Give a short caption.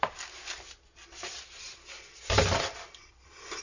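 Paper and cardboard being handled on a wooden table.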